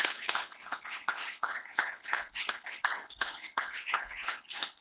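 Audience applause, thinning to scattered claps and dying away near the end.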